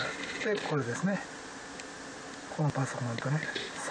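A man's low voice in two short stretches of indistinct murmuring, about a second in and again about three seconds in, over a faint steady hiss.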